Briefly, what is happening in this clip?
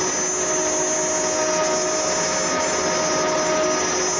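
Blue Elephant 1530 ATC CNC router spindle milling aluminium plate with a small cutter under coolant. It makes a steady whine of several held tones over constant cutting noise.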